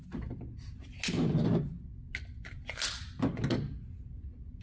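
Sharp metallic clacks and clicks of an unloaded semi-automatic pistol being handled and worked, a few separate strokes, the two loudest about a second in and about three seconds in.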